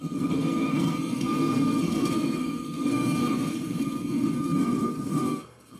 Dragging a cinderblock across a concrete floor.